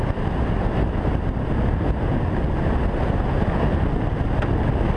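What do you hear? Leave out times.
Two-man bobsleigh running at speed down an ice track: a steady, loud rush of steel runners on ice, with wind buffeting the sled-mounted microphone.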